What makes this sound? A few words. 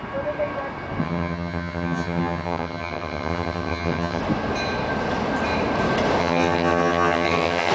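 freight train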